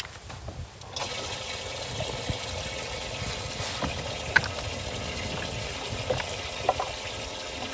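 Electric trolling motor on a bass boat switching on about half a second in and running with a steady whine over the wash of water. Small clicks are scattered over it.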